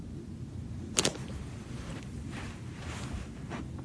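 A single sharp click about a second in, followed by a few fainter rustles, over a low steady room hum.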